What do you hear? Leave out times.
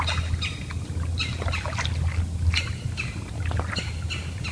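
Several birds calling, many short chirps and calls overlapping, over a steady low hum.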